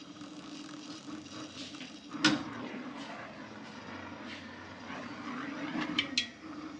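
Brazing torch flame hissing steadily while copper refrigerant tubing is brazed. A single loud sharp knock comes about two seconds in, and two lighter knocks come close together near the end.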